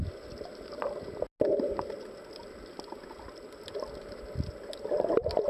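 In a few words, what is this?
water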